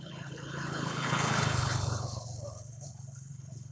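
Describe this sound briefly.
A vehicle passing by.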